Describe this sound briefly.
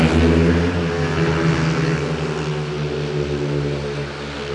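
Speedway motorcycles' single-cylinder engines running at high revs.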